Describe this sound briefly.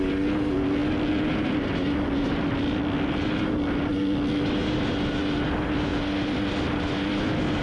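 An off-road vehicle's engine running under steady throttle.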